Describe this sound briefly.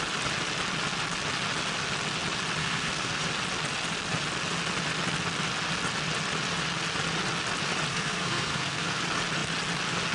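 Cessna 172N's four-cylinder Lycoming engine and propeller running steadily in flight, a constant low drone under heavy wind rush over a camera mounted outside the aircraft.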